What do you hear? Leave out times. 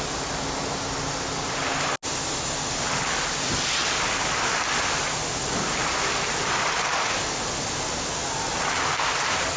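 Compressed air blowing muddy water and slurry up out of a borewell casing during air-lift cleaning.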